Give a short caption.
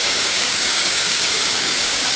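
Artificial waterfall: a curtain of water pouring off a rock overhang into a pool, a steady rushing splash.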